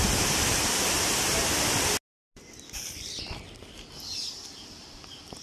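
Loud steady rush of turbulent water in the river below a dam's sluice gates, which cuts off abruptly a little over one and a half seconds in. After it comes much quieter outdoor air with a few faint high bird chirps.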